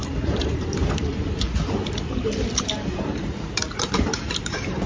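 Close-up eating: chewing, with a few light clicks of a metal spoon and chopsticks against a ceramic bowl, mostly in the second half, over a steady low background hum.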